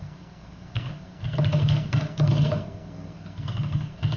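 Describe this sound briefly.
Typing on a computer keyboard.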